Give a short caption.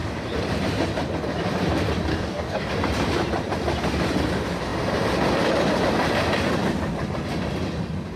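Cars of a manifest freight train rolling past, the steady rumble of the cars broken by wheels clacking over rail joints.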